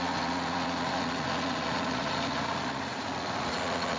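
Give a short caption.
Diesel engine of a 1954 Freightliner tanker running steadily under load, heard from inside the cab.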